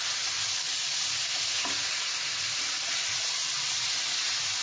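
Chicken pieces with onions and ground spices sizzling steadily as they fry in a nonstick pan, stirred with a silicone spatula. One light knock about two seconds in.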